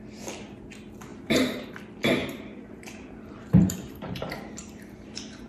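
Boiled crawfish being peeled and eaten by hand, with soft squishing and chewing, broken by three short sharp clacks or knocks about one and a half seconds in, just after two seconds, and near four seconds, the last the loudest.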